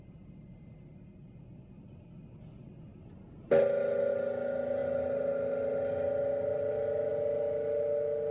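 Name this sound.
car wash dryer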